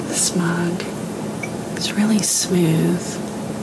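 Soft murmured voice sounds and whispery hiss, with light hand contact on a ceramic mug and a faint tick about half a second in.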